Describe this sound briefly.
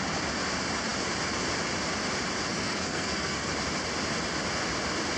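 Mountain waterfall rushing steadily onto rocks.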